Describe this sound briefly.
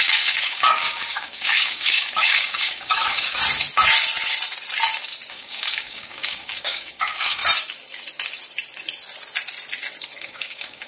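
Dried red chillies and cumin seeds sizzling in hot oil in a stainless steel kadai, with a steady hiss throughout.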